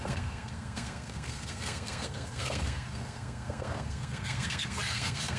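Hand-pumped oil can clicking as it forces brake fluid up through the caliper bleeder into the aircraft's brake master cylinder (bottom-up bleeding), with scattered clicks and rubbing and a quicker run of strokes near the end. A steady low hum runs underneath.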